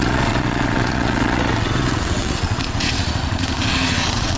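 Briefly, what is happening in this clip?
Off-road vehicle engine running loud and continuously on a dirt trail, revving up and down as the throttle changes.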